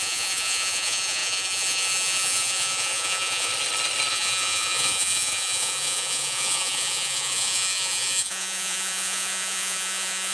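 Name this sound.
angle grinder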